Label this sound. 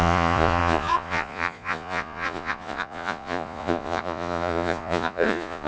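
pickup truck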